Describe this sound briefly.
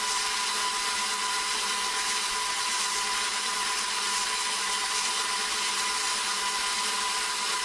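KitchenAid stand mixer running steadily, its motor giving a constant whine as the rubber-edged beater blade turns through cake batter in a stainless steel bowl.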